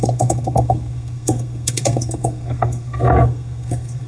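Computer keyboard typing: quick, faint, irregular clusters of keystrokes, busiest in the first second, over a steady low hum. A short soft noise comes about three seconds in.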